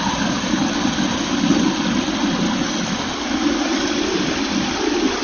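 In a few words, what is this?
stream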